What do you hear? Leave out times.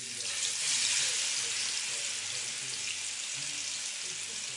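Food sizzling in hot oil in a frying pan.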